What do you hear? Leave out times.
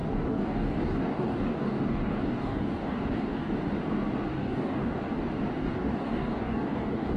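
Steady running noise of an R46 New York City subway car in motion, heard from inside the car: an even rumble of wheels on the rails.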